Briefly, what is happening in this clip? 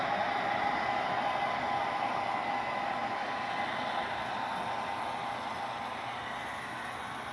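HO-scale model freight cars rolling along the track: a steady whirring rumble of wheels on rail that fades gradually as the train moves away.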